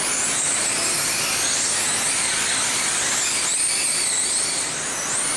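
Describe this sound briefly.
Several 1/10-scale electric RC sprint cars racing on a dirt oval, their electric motors giving a high whine that rises and falls in pitch as they speed up and slow through the laps, over a steady noisy background.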